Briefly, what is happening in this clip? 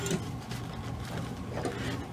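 Handling noise from dressing a ball-jointed doll: a fabric gown rustling.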